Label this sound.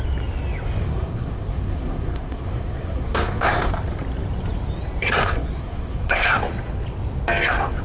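spatula and wok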